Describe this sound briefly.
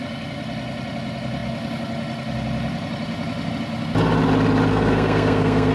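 SAME Laser 110 tractor's air-cooled diesel engine running steadily.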